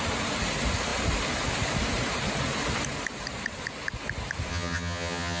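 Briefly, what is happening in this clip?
Steady rushing noise.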